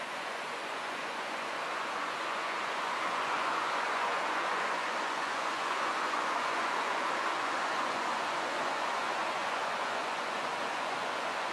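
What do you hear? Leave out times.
Artificial waterfalls of the Mirage volcano cascading over rockwork into its lagoon.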